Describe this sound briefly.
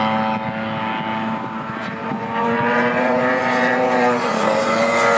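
Radio-controlled aerobatic model airplane flying overhead. Its motor and propeller pitch rise and fall constantly with the throttle.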